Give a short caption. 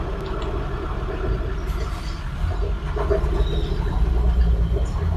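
Street traffic noise from a car driving through city streets.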